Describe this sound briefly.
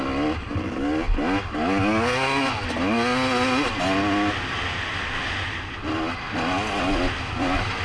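Motocross bike engine revving hard on board, its pitch climbing and dropping again and again as the rider accelerates, shifts and backs off through turns and jumps, with stretches of rushing noise.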